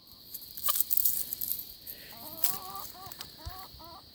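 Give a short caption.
Chickens clucking.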